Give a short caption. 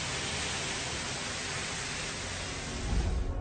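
Steady loud hiss of steam from a nuclear-heated melt probe melting its way down into ice.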